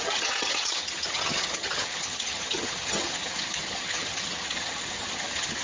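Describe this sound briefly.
Macaroni, onion and corn sizzling in a frying pan as they are stir-fried, with irregular clicks and scrapes of chopsticks stirring and tossing them against the pan.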